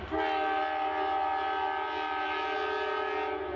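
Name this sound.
train horn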